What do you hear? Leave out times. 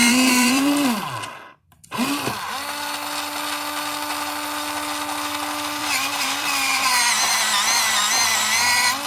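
X-ACTO Mighty Mite electric pencil sharpener's motor whirring as it sharpens a pencil, in two runs.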